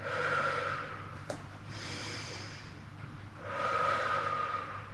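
A woman breathing audibly in a paced exercise rhythm, inhaling and exhaling in turn, four breaths of about a second each, with a faint click about a second in.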